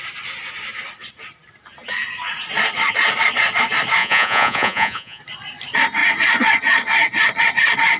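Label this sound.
hand saw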